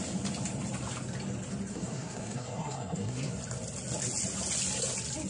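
Water poured from a plastic dipper over a person's head and body, splashing down onto the ground, with the heaviest pour about three and a half to four and a half seconds in.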